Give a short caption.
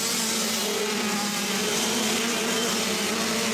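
Several small junior motocross bikes running at once, their engines revving, with a shifting mix of pitches that rise and fall.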